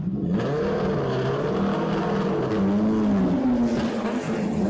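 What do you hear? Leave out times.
Race car engines going past on a circuit at night, several cars one after another, the engine pitch rising and falling with throttle and gear changes.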